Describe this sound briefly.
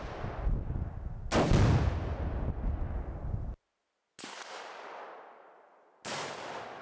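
A loud rumble with two sharp booms.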